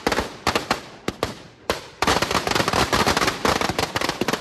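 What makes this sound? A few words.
firecrackers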